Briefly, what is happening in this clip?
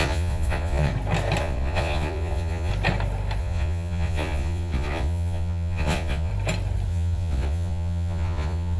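Hitachi hydraulic excavator's diesel engine running steadily, with irregular knocks, scrapes and cracks as its bucket digs through soil and tree roots.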